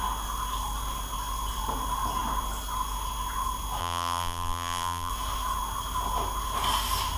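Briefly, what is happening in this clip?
Steady background hum and hiss of a home screen recording, with a few faint computer mouse clicks.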